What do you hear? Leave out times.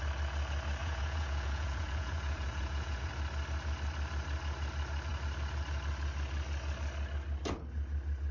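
2014 Jeep Grand Cherokee EcoDiesel's 3.0-litre V6 turbodiesel, fitted with a K&N air cleaner and CXR intercooler piping, idling steadily with an even low pulse.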